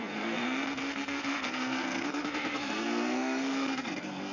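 Two race cars accelerating hard at full throttle down a quarter-mile drag strip, their engines running loud and high. The engine note dips just after the start and again about four seconds in, as at gear changes.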